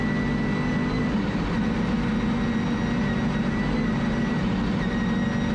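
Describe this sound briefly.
Turbocharged five-cylinder engine of an Audi S2-R race car under sustained load, its pitch climbing slowly with a few sudden steps as it changes gear, and a thin high whine running above it.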